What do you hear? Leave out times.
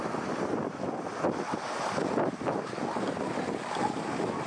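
Wind rushing over the microphone of a skier going downhill: a steady, rough noise with fast buffeting.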